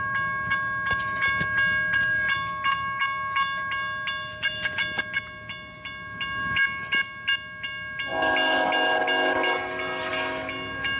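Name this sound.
crossing bell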